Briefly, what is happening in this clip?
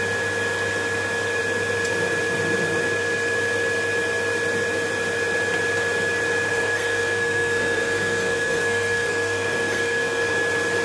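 Handheld butane cartridge torch burning with a steady hiss, a thin whistling tone running through it, as its flame heats the joints of a copper tube frame.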